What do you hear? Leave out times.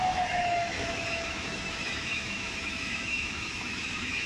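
Siemens ES64U4-C (Taurus) electric locomotive with a ČD railjet passing through.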